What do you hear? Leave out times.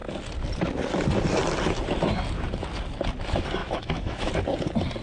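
Scattered, uneven knocks and clicks, some sharp, with rustling between them.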